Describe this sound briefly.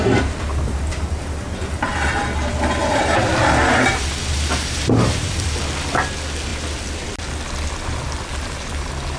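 Herring sizzling in a hot non-stick frying pan.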